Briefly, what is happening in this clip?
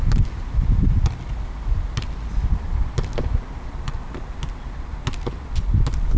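A football being juggled: irregular sharp taps of boot and knee on the ball, with wind rumbling on the microphone.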